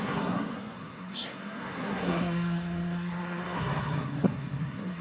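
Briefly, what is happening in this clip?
A procession of classic Renault cars driving past one after another, about ten in all. Each engine swells as it nears and fades away.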